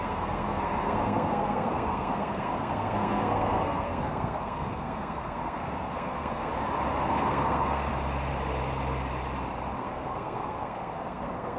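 Street traffic: a steady roar of road noise with several vehicles passing. The loudest pass is about seven and a half seconds in, with a low engine hum for a few seconds.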